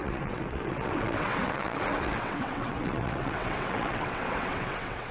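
Small sea waves breaking and washing up a sandy shore, a steady hiss of surf with one wash swelling louder about one and a half seconds in.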